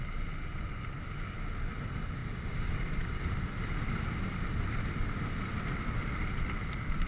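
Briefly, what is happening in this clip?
Mountain bike rolling fast down a dirt forest track: wind rushing over the camera microphone and knobby tyres rumbling over the ground.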